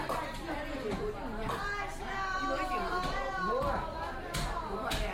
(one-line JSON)
{"title": "後龍公有零售市場, 苗栗縣後龍鎮 - Walking in the market", "date": "2017-03-24 10:05:00", "description": "Walking in the market", "latitude": "24.62", "longitude": "120.79", "altitude": "16", "timezone": "Asia/Taipei"}